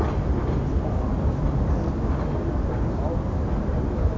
berlin, john-foster-dulles-allee: haus der kulturen der welt, restaurantterrasse - the city, the country & me: terrace of the restaurant at house of the cultures of the world
terrace of the restaurant at house of the cultures of the world short before closing time
the city, the country & me: august 5, 2011